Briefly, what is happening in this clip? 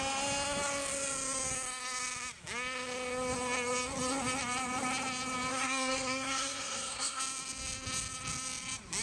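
Two-stroke Zenoah gas engine of a radio-controlled mono hull racing boat running at speed, its high buzzing note wavering in pitch as the boat passes and turns.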